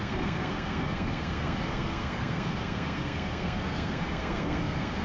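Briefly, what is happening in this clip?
Moscow Metro train running between stations, heard from inside the carriage: a steady low rumble of the running train.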